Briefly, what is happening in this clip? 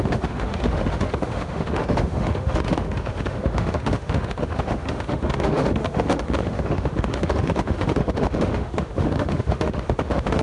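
A motorboat's outboard engine running at high speed over choppy water, with water rushing and strong wind noise on the microphone.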